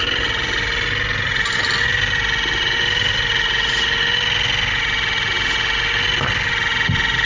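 EBM-papst M4Q045 shaded-pole fan motor running with a steady whine, its lowest tone wavering slightly. It sounds bad, which the owner takes for a worn sleeve bearing. A few short knocks come near the end.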